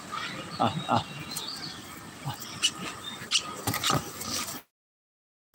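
A few sharp knocks and bumps from the phone camera being handled and moved, the loudest about three and a half seconds in, over faint outdoor background sound with light bird chirps; the sound cuts out abruptly for about a second near the end.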